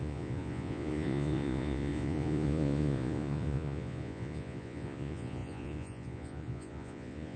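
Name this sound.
traffic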